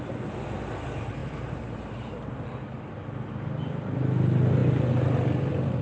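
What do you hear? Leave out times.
Motor vehicles passing by.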